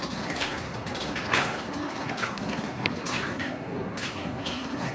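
Plastic toy fishing rods and reels being handled and cranked, giving scattered light plastic clicks and rattles, about three a second.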